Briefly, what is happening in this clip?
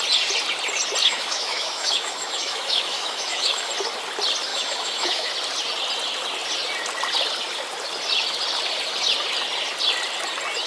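Thick minced-meat mixture sizzling in a pot as it cooks, a steady hiss with frequent small crackles.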